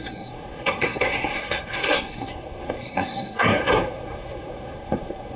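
Scattered knocks and light clatter as a cooked summer sausage is lifted off a metal oven rack and carried away by gloved hands, with one sharp knock a little past halfway.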